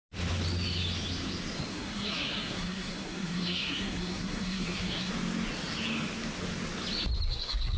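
Woodland ambience: a bird repeats a short chirping call about every second and a half over a steady hiss and low hum. Near the end the sound changes to footsteps on the forest trail, with a high steady trill behind them.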